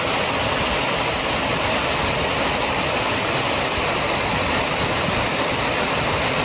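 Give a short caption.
Fountain water pouring down in a sheet and splashing into the pool below: a steady, even rush of falling water.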